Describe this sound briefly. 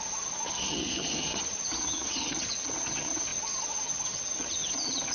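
A steady high-pitched insect trill runs through the whole clip.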